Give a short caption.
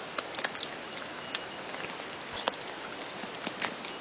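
Schipperke dog gnawing and crunching a chew bone.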